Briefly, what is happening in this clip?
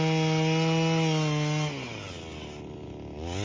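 Power ice auger boring through lake ice, its motor running at a steady high speed.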